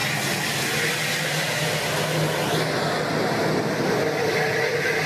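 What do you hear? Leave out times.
Eruption effects of the Mirage's man-made volcano show.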